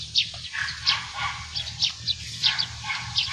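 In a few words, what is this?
animal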